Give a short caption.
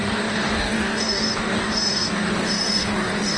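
DJI F450 quadcopter's brushless motors and propellers droning steadily, heard from the onboard camera.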